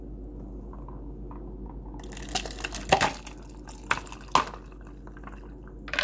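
Drink with ice being poured from a plastic shaker into a plastic cup: liquid splashing with several knocks of ice, starting about two seconds in, then one more short splash near the end.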